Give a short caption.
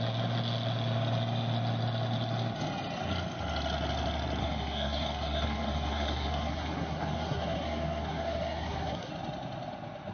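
New Holland Clayson 1545 combine harvester at work, its diesel engine running under load with the cutter and threshing machinery going. The engine note shifts several times.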